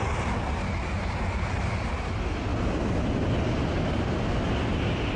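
Japanese Shinkansen bullet train passing at high speed: a steady, loud rushing noise.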